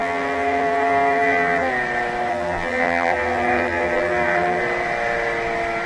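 Whine of the FMS Cessna 182 XL model plane's electric motor and propeller in flight. The steady tone drops in pitch about one and a half seconds in, then rises again near the end.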